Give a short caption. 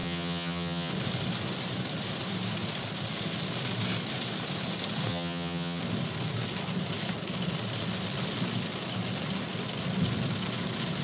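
Heavy rain on a moving car and tyres hissing through water on a flooded road, heard from inside the car over a low road rumble.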